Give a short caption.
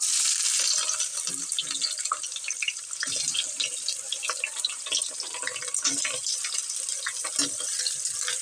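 Sliced onions and garlic dropped into hot oil in a metal kadhai.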